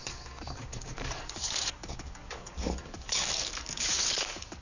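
Steel tape measure retracting: a metallic rattle lasting about a second near the end that stops abruptly. Before it come scattered clicks and scuffs of work boots on the roof underlayment.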